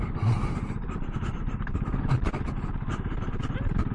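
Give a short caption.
KTM 690 Enduro R's single-cylinder engine running under load, revs rising and falling, over loose gravel, with many short knocks and scrapes from the rough surface.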